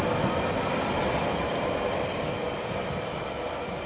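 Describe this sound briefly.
London Underground 1992 stock train pulling out of the station, its traction motors giving a rising whine as it speeds up, with wheel-on-rail rumble.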